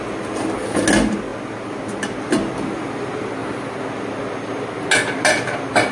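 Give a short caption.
Stainless steel pressure cooker being opened: metal knocks and clinks as the lid is twisted off and handled.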